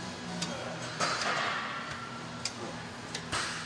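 Leg extension machine being worked through reps: sharp clicks and clanks of the weight stack and lever arm every second or so. A loud, effortful breath out comes a little over a second in.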